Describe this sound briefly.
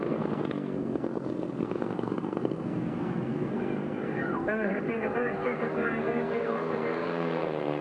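Several grasstrack solo racing motorcycles at full race, their engines rising and falling in pitch over and over as the riders shut off into the bends and power out of them.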